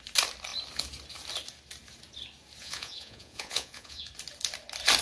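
Thin plastic protective film being peeled off an earbud charging case: irregular crinkling and crackling, loudest about five seconds in.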